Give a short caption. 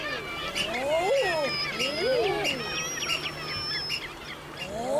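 A steady background rush opens the clip.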